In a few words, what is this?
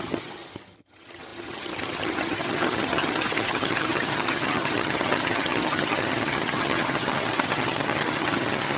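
rain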